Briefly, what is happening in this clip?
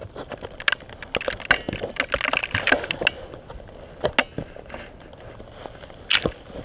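Ice axes being swung and driven into steep hard snow.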